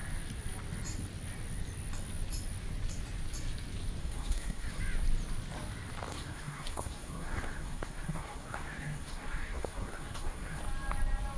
anoops island - karela, india - anoops island